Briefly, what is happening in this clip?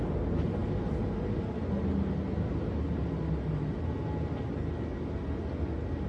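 Diesel engine of a Mercedes-Benz O405NÜ city bus running at idle, a steady low rumble with a slight swell in level late on.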